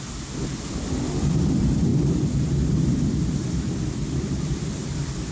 Soundscapes > Nature
STORM-Samsung Galaxy Smartphone, CU Thunderstorm, Heavy, Rain, Cicadas, Crickets Nicholas Judy TDC
Heavy thunderstorm and rain with cicadas and crickets.
cicadas, crickets, heavy, Phone-recording, rain, thunder, thunderstorm